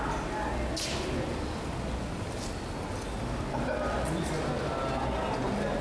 Rue du Jambon, Saint-Denis, France - Rue du Jambon Graffiti Area
This recording is one of a series of recording, mapping the changing soundscape around St Denis (Recorded with the on-board microphones of a Tascam DR-40).